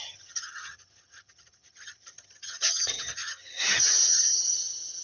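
Cardstock rustling and scraping against a handheld flower-shaped paper punch as it is worked into the punch, with a knock about four seconds in and a longer stretch of loud paper rubbing after it.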